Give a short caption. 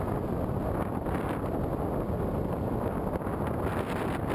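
Wind rushing hard over the microphone of a camera carried on an aircraft in flight: a loud steady rush, with brief surges now and then.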